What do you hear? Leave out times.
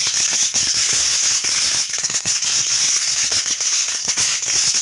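Firecrackers and ground fireworks going off nonstop: a dense, loud crackle of rapid pops over a steady high hiss.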